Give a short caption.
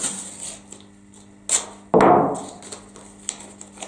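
Masking tape being pulled off its roll and torn.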